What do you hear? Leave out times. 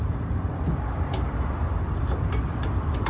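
Ratchet clicking in short, irregular strokes while the 13 mm battery-cable nut on a starter motor's stud is tightened.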